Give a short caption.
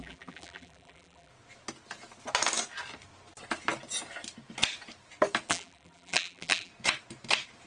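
Kitchen knife slicing a leek into thin rings on a plastic cutting board.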